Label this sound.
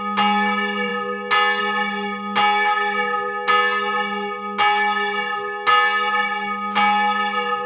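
church bell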